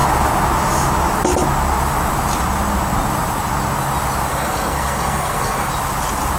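A log knocking down onto a wooden sawhorse: one sharp wooden knock about a second in, with a smaller one right after. A low steady hum fades slowly underneath.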